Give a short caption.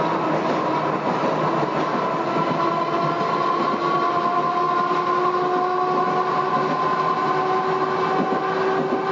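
Manyosen De7070-series tram running, its old-style nose-suspended traction motors and gears whining over the rolling noise of wheels on rail. The whine creeps slowly up in pitch as the tram picks up speed.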